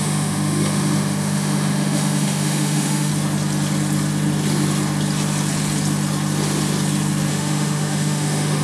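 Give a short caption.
Aquarium pump humming steadily, with water trickling in the tank.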